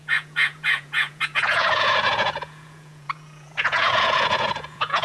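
Turkey gobbling: a quick run of about six short calls, then two long rattling gobbles, then short choppy notes near the end. A faint steady hum lies underneath.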